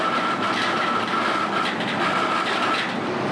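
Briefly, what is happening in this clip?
A steady mechanical drone with a faint held whine, unchanging throughout, with a few soft knocks over it.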